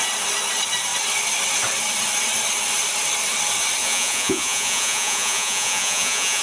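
Large vertical band sawmill running steadily, its blade giving a continuous high hiss, with one short knock about four and a half seconds in.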